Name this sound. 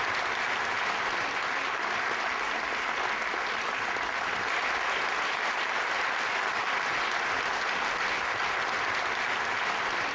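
audience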